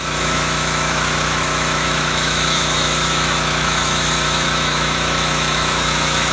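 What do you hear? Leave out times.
Gas-powered pressure washer running steadily.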